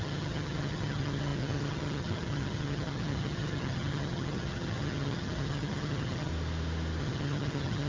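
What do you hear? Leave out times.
Light aircraft's piston engine and propeller droning at a steady pitch, heard from inside the cockpit in level flight.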